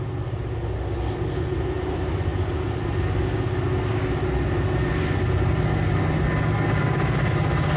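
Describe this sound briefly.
Aurizon G-class diesel-electric locomotive G533 approaching at the head of a container freight train.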